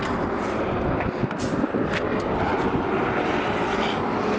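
Steady engine rumble of a vehicle, with a few short light clicks about a quarter second, a second and a half, and two seconds in.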